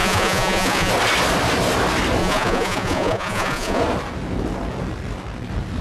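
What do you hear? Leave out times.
Walk-behind gasoline lawnmower engine running loud, a dense rumble over a steady low hum.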